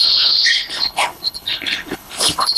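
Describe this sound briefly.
Small long-haired dog playing with a toy on a tile floor: long high-pitched squeals in two stretches, with a few short knocks and clicks in between.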